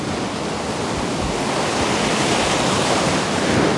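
The Severn Bore, a tidal wave surging up the river: a steady rush of churning water.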